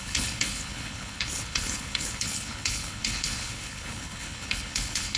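Chalk tapping on a blackboard as a diagram is drawn: a dozen or so faint, short clicks at irregular intervals, coming closer together near the end.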